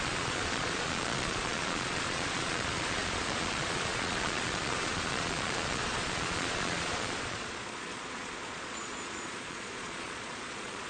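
Steady outdoor hiss with no bell or train, dropping to a quieter hiss about seven and a half seconds in.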